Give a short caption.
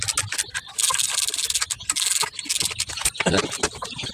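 Metal engine parts and hand tools clicking and rattling as a motorcycle engine is worked on.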